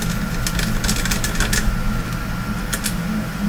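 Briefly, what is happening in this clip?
Scattered small clicks and taps of a hand screwdriver and screws on a monitor's sheet-metal mainboard chassis as black screws are put back in, over a steady hum.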